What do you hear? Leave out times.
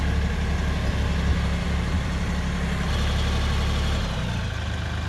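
Compact tractor engine running steadily while its front loader carries a log in a log grapple.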